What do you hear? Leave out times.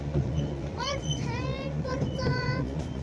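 A moving vehicle's steady low rumble.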